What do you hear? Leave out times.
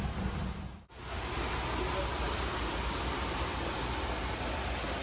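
Steady low drone of the ferry's diesel engines, with a broad rush of wind and sea.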